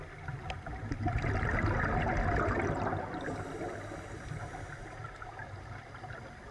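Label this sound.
scuba bubbles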